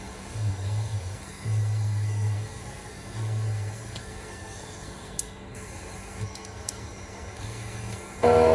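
Handheld electric OCA remover tool, a small rotary motor with a rubber head, buzzing in short spurts as it rubs optical adhesive off phone screen glass, over a steady mains hum. Near the end a much louder, steady buzz starts suddenly and runs on.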